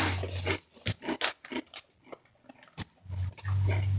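Fried corn kernel snacks (chili-cheese cornick) being chewed close to the microphone: a run of short, sharp crunches, with a low hum near the start and again near the end.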